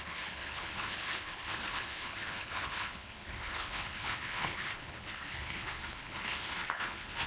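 Plastic bag worn as a glove crinkling and squishing as a hand kneads mashed potato in a stainless steel bowl, with a short sharp click about six and a half seconds in.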